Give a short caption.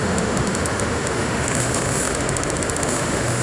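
Fishing reel clicking rapidly and evenly, with several louder spells.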